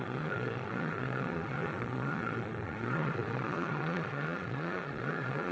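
1998 Kawasaki SXi Pro stand-up jet ski's two-stroke engine running at speed while chasing through another ski's wake, its pitch rising and falling over and over as the hull bounces, with water rushing and splashing.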